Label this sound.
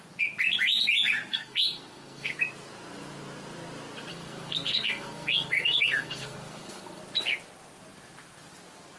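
songbird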